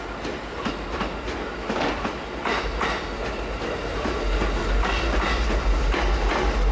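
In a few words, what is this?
commuter train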